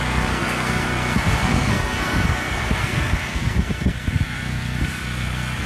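Small gasoline engine running steadily at a constant speed, the generator-driven pump set used to fill the siphon pipes with water, with irregular gusts of wind buffeting the microphone.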